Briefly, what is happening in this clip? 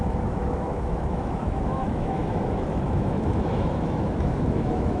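A steady low rumble of wind buffeting the microphone, with no clear rhythm, and a few faint thin tones in the background.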